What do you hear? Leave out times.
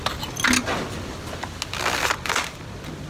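Handling noises while a corded electric drill is picked up and set against a motorcycle's steering head.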